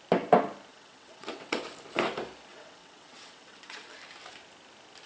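A few short knocks and light rustles of products being handled in a cardboard box, as a boxed scented candle is lifted out; most of the knocks come in the first half.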